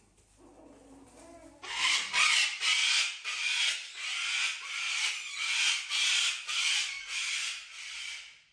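Cockatoo screeching: a run of loud, harsh screams, about two a second, starting about one and a half seconds in and dying away shortly before the end.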